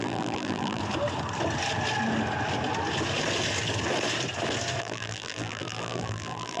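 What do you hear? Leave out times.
Police cruiser siren wailing in repeated rising-and-falling sweeps over heavy road and wind noise at high speed.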